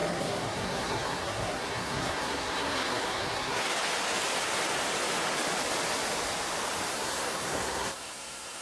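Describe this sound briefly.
Small waves washing up a sandy beach, a steady hiss of surf with wind on the microphone.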